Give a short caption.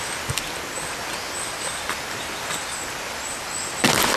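Footsteps on a conifer forest floor of needles, moss and dead twigs: a few faint snaps of twigs underfoot.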